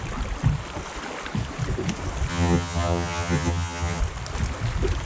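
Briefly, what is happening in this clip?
Wind rumbling on the microphone and water lapping against a bass boat's hull, with scattered knocks and thumps on the boat.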